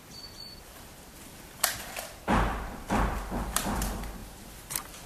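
People moving about a room: a few sharp clicks and, in the middle, a couple of seconds of thuds and rustling, like footsteps and plastic toy blasters being handled close by.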